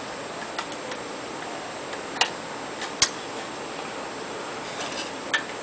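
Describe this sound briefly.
Sparse, irregular sharp clicks and light taps over a faint steady hiss, from a strip of sheet-metal trailer skin being handled and bent by hand.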